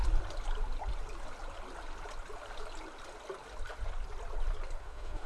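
River water running steadily, with a low rumble underneath that eases off in the middle and comes back near the end.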